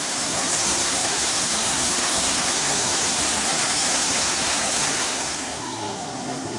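Steady rush of running water at a pond, like a small waterfall. Near the end the rush fades and a steady two-tone machine hum comes in.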